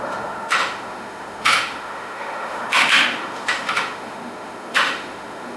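Mechanical keyboard keys clacking: about seven separate sharp keystrokes at uneven intervals, two pairs close together around the middle, over a steady low room hiss.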